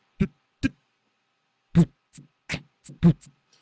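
Mouth-made beatbox drum samples (toms, kick and hat-like hiss sounds) triggered one at a time in a drum sampler. There are two short hits, then a quicker run of about six hits from about two seconds in.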